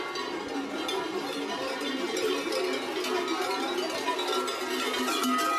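Large metal cowbells worn at the waist by masked carnival figures, clanging continuously as the wearers move, several bells ringing over one another with a sustained metallic ring.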